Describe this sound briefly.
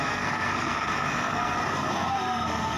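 Two farm tractors, one of them a Ford 4600, running hard together under heavy load as they drag a loaded sugarcane trolley. The engines give a steady, dense rumble.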